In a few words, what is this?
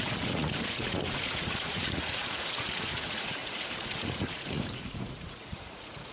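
countryside ambience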